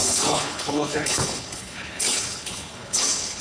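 Brief fragments of a person's voice, then a few sudden knocks roughly a second apart, echoing in a large room.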